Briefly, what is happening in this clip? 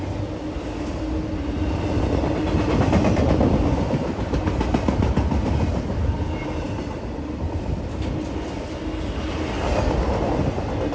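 BNSF double-stack container train's well cars rolling past, wheels clacking over the rail joints in a steady rumble.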